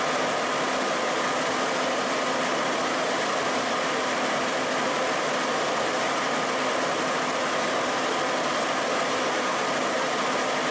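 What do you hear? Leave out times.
Fire engine running steadily at close range: a constant loud engine noise with a faint steady whine through it.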